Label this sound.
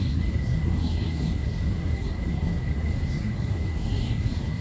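motor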